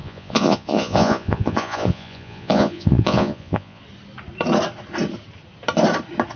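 Metal utensil scraping and knocking against a metal karahi while boiled mung dal is stirred and cooked down drier. The strokes are short and irregular, about one or two a second.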